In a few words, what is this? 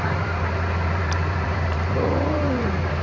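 rumble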